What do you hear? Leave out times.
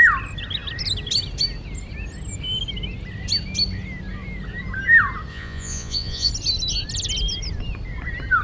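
Several songbirds singing in spring woodland, their songs overlapping.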